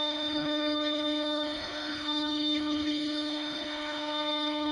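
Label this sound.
CNC router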